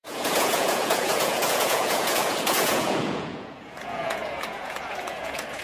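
A string of firecrackers going off in a dense, rapid crackle for about three seconds, then dying down to scattered pops.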